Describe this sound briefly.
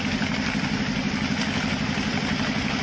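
A small engine or motor running steadily with an even, fast low pulsing, under a steady hiss.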